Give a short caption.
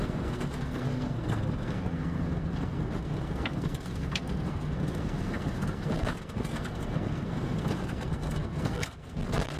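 Opel Corsa 1.5-litre diesel engine running under way, heard from inside the cabin, with tyres rumbling over a gravel track and scattered sharp ticks and knocks from stones and the body.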